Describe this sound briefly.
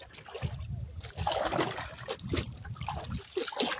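Water splashing and trickling along a Pelican Argo 100XR kayak's hull as it is paddled at speed, with a low rumble underneath.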